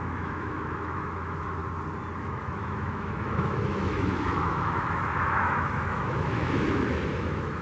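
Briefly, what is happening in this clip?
Road traffic on a highway.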